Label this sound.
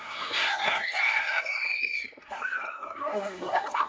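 balloon burst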